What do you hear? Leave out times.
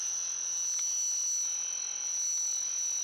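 Face mill cutting a metal workpiece on a CNC milling machine, giving a loud, steady high-pitched whine.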